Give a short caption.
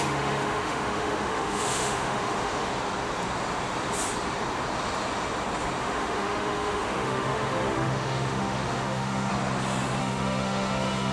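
A long rake of GBRf freight box wagons rolls past with a rapid clickety-clack of wheels over the rail joints.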